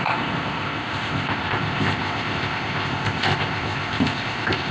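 Pork ribs simmering in sauce in a wok, with a steady low hum and hiss under it, and a handful of sharp clicks and taps as a wooden spatula stirs the ribs against the pan, the loudest about a quarter second in.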